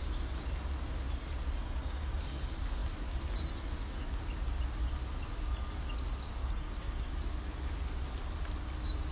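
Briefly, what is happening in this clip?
Songbirds singing in a quiet wood.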